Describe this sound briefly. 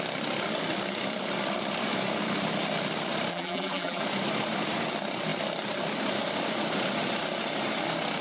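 Twin-turbine MD 902 Explorer helicopter running on the ground with its main rotor turning: a steady mix of turbine whine and rotor noise, holding level without spooling up.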